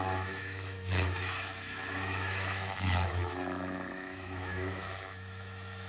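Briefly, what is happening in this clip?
SAB Goblin Kraken electric RC helicopter with a three-blade main rotor in flight: a steady rotor drone with motor whine.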